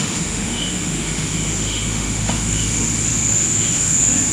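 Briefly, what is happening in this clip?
Crickets chirring steadily in the background as one unbroken high-pitched drone, with a few faint ticks and rustles.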